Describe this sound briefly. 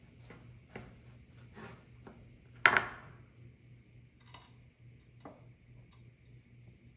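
Utensils and a plate clinking as pieces of roast lamb are put on a dish: scattered light taps.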